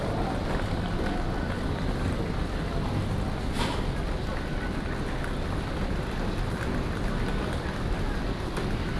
Taipei, Taiwan - Transhipment hall
Transhipment hallㄝ at the station
中正區 (Zhongzheng), 台北市 (Taipei City), 中華民國, May 2016